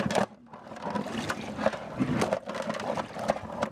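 Dungeness crabs' shells and legs scraping and clicking against a plastic bucket as one is dropped in: a quick, uneven run of small clicks and scrapes.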